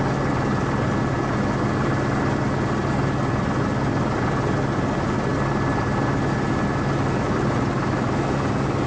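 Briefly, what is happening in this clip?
Helicopter in forward flight heard from inside the cabin: the steady, loud drone of the rotor and engine with a steady high whine over it.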